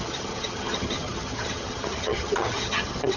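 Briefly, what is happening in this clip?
Light clicks and knocks from a metal baking tray of dough being handled, set on a counter beside a dough proofer.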